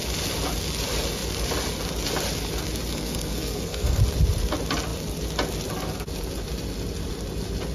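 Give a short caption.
Bread rolls, spread side down, sizzling softly as they toast on a hot griddle pan.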